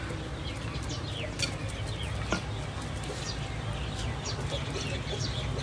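Birds chirping in short, scattered, downward-sliding calls over a steady low hum, with a single click about two and a half seconds in.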